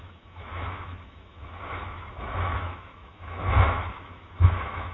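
Small waves washing in over a stony shore, the noise swelling and easing every second or so, with a low rumble underneath. A sharp knock comes a little after four seconds in.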